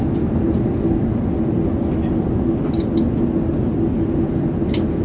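Steady low drone inside a jet airliner's cabin, engine and air-conditioning noise with a constant hum, and a couple of faint light clicks about two and a half and four and a half seconds in.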